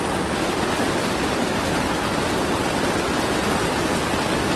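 Rain falling steadily, an even hiss with no change in strength.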